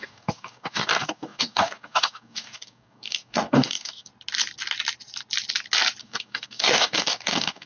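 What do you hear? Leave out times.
Hands tearing open a sealed football trading-card box and its packs.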